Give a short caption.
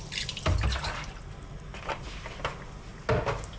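Vinegar poured over salmon fillets in a stainless steel bowl, with two sharp knocks.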